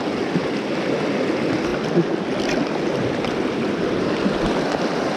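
Mountain stream rushing steadily over rocks, a continuous wash of fast-flowing water.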